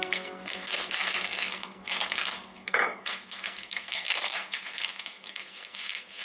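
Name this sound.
wax paper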